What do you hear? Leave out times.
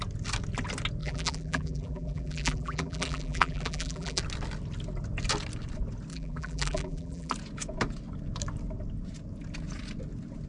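Sea water lapping and splashing against the hull of a small drifting outrigger boat, many small irregular splashes over a steady low rumble.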